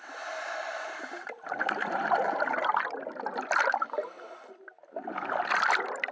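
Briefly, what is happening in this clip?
Scuba diver breathing through a regulator underwater.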